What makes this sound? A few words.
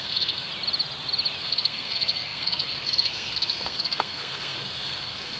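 animal call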